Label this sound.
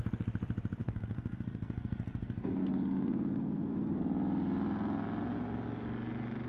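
dirt bike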